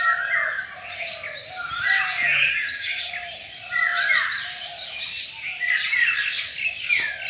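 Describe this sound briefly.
Several small birds chirping steadily, short quick notes repeated over and over.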